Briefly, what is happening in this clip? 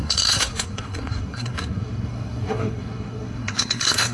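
Scattered light metal clinks and taps as the valve-train parts, rocker arms and pushrods, are handled and fitted on the small engine's overhead-valve cylinder head, over a steady low hum.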